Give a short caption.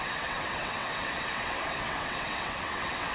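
Boeing 747-400F's four jet engines at taxi idle, a loud steady whine with a constant high tone, as the freighter creeps to a stop on its stand.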